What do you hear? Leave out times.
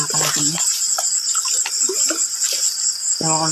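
Crickets chirping in a steady, fast-pulsing high chorus.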